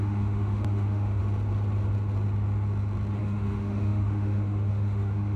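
Bombardier Q400 cabin noise beside the wing: the Pratt & Whitney PW150A turboprop and its six-bladed propeller running with a steady low drone and a fainter hum an octave above, as the aircraft rolls on the runway.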